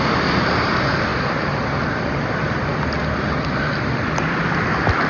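Steady wash of choppy sea water lapping close around the phone, with wind buffeting its microphone.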